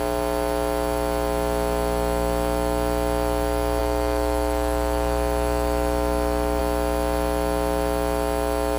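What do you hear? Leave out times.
Steady electrical mains hum: a low hum with a buzz of higher tones above it, unchanging, with nothing else heard.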